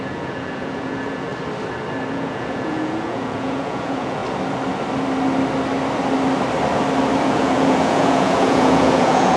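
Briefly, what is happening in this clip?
Stainless-steel Amtrak passenger cars rolling past close by as the departing train picks up speed.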